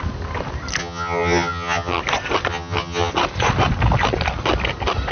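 Close-up slurping and chewing of spicy instant ramen noodles: a fast, irregular run of wet smacks and slurps. A low rumble lies underneath and grows stronger near the end.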